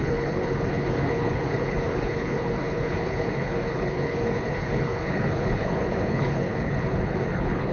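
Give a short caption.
Electric rack-railway railcar of the Gornergratbahn running downhill, heard from inside the car.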